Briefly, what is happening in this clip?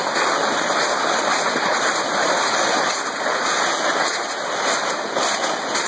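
Plastic sled sliding over packed snow as it is towed, a steady scraping hiss.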